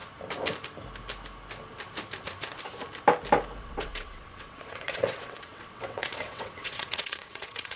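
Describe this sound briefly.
Thin plastic packet of dried bonito flakes crinkling as it is shaken and squeezed out over a plate, a rapid run of small clicks and crackles.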